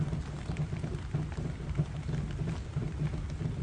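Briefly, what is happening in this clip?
Steady rain falling on gravel and a plastic tub, with a few sharp drop ticks and a steady low rumble underneath.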